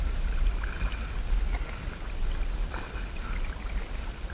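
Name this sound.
kayak paddle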